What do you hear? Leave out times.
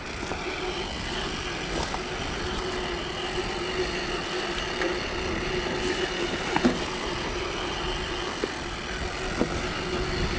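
Mountain bike ridden over a rough track: steady tyre rumble and rattling.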